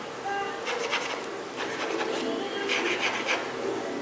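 Mechanical pencil lead scratching and rubbing across paper in sketching strokes, with the loudest strokes about a second in and about three seconds in.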